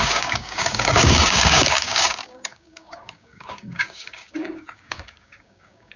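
Plastic wrapper crinkling and tearing as it is pulled open for about three seconds, then a few faint clicks of a small plastic toy being handled.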